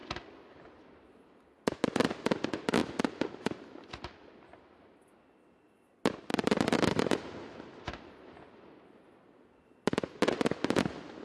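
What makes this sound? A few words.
fireworks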